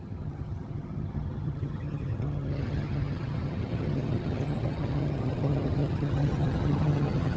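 Low, even rumble of traffic and rolling luggage-trolley wheels on paving, growing steadily louder, with a short click near the end.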